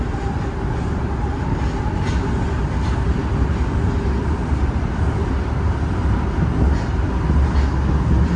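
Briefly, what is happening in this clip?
Osaka Metro 30000 series subway train running underground, a steady low rumble of wheels on rail that grows gradually louder, with a few faint clicks.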